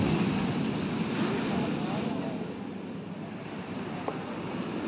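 Sea waves breaking against a concrete seawall: a wave crashes at the start, then the surf and foam wash along the wall, easing off after a couple of seconds.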